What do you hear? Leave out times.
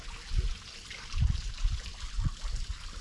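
Water lapping and trickling against a boat.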